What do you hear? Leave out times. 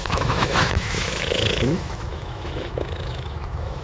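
Tabby cat purring steadily, a fast low rumble close to the microphone.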